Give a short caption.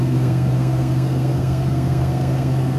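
Junkyard 4.8 L LS V8 (LR4) running on an engine dyno, exhausting through long-tube headers and straight-through mufflers. It holds one steady speed.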